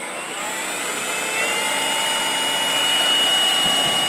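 Radio-controlled model Corsair's motor and propeller running with a steady whine as the plane taxis on the runway. The pitch steps up about one and a half seconds in and the sound grows gradually louder.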